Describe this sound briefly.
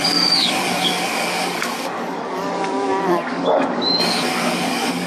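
Steady distant buzzing drone of a Cessna 404 Titan's twin piston engines overhead. A camera's zoom motor whirs in two stretches that stop abruptly, and a few short animal calls cut in.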